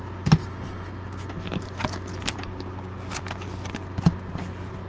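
Light clicks and taps of trading cards and plastic card holders being handled on a table, the sharpest click about half a second in, over a low steady hum.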